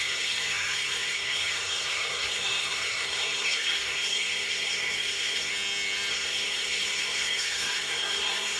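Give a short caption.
Rubi TC-125 electric tile saw running on a Slim Cutter guide rail, its disc cutting a thin strip along the length of a large tile slab: a steady motor whine with cutting noise, its pitch shifting slightly now and then.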